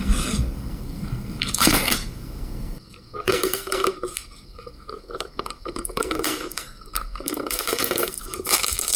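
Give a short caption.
Sealed plastic fruit yogurt jelly cups clicking and crinkling against each other and against a plastic jar as they are taken out by hand.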